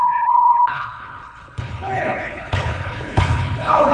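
A steady, high, single-pitched censor bleep, about a second long, that blanks out all other sound. After it come quieter voices and the bounces of a basketball from the game footage.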